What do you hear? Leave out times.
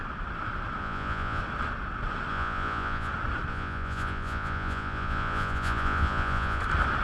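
Wind rushing over the camera's microphone, with skis sliding on packed snow, during a fast downhill ski run.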